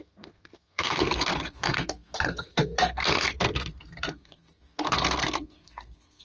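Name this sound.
plastic toys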